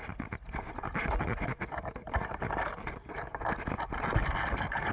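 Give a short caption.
Steady rustling and scraping from an action camera strapped to a Siberian husky's back, its housing and harness rubbing as the dog walks, mixed with wind on the microphone.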